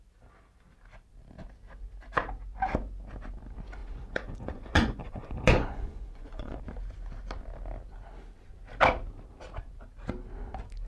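Fiberglass fin being handled and pushed into the slot of a fiberglass rocket body tube: irregular knocks and clicks of fin against tube, with gloved-hand handling noise in between.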